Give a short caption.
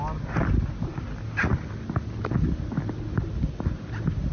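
Thick clear lake ice cracking under people walking on it: scattered sharp clicks and pings.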